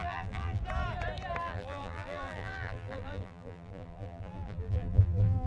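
Footballers' voices shouting and calling to one another across the pitch during open play, with a few sharp knocks. A low rumble swells near the end.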